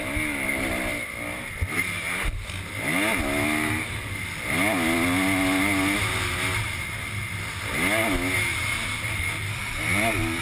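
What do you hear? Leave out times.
Motocross dirt bike engine revving hard under racing load, its pitch climbing and falling back over and over with throttle and gear changes, over steady wind rush.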